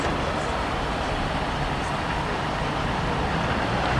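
Steady low rumble and hiss of a moving vehicle, with one sharp click at the start.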